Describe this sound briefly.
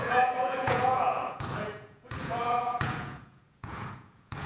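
Players shouting across a gym.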